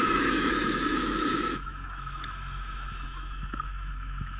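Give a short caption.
A scuba diver breathing through a regulator underwater.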